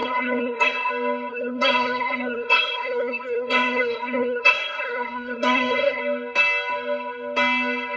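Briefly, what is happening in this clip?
Church bell rung by hand with a rope, calling the faithful to Mass.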